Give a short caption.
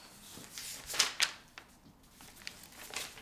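Sheets of paper rustling and crinkling as they are handled and leafed through, in short bursts.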